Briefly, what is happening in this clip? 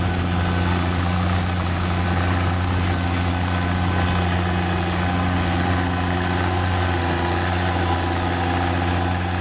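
Antique farm tractor engine running steadily under load as it pulls a weight-transfer sled, holding an even pitch with no revving.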